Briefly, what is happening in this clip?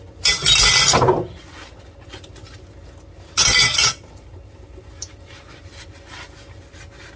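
Dishes being washed by hand in a stainless steel sink: steel cutlery, plates and a steel pot clink and clatter against each other and the sink in about five short bursts, with quiet sponge scrubbing between.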